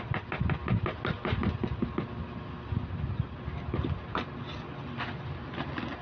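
Portland cement being sifted through a fine sieve set on a plastic bucket, the sieve struck by hand in quick taps, about five a second, for the first two seconds, then a few scattered knocks.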